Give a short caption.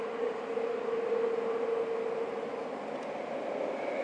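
Tokyo Metro 9000 series subway train (Mitsubishi IGBT-VVVF control) running between stations.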